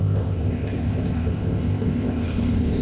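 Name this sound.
car parts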